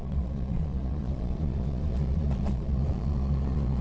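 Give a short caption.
Scania N230UD double-decker bus's five-cylinder diesel idling steadily, heard from inside on the upper deck.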